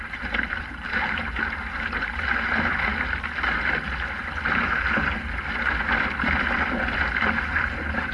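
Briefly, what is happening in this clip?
Water rushing and splashing along a Sprint 15 catamaran's hull as it sails at speed, with wind buffeting the microphone as a low rumble.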